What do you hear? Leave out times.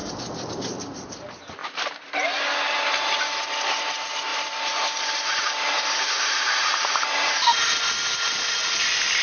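Shop vacuum running steadily with a hiss and a thin whine, its hose drawn over the engine's lower intake manifold sealing surfaces to pick up the scraping residue.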